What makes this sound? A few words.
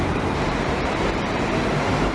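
train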